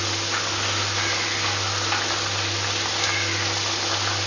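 Vermicelli vadas deep-frying in hot oil in a pan: a steady, even sizzle and crackle of bubbling oil.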